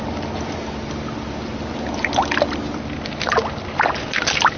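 A small trout being unhooked by hand on a gravel bank: a faint steady hum, then from about two seconds in a scatter of short scrapes and clicks as the fish and hook are worked, the sharpest about four seconds in.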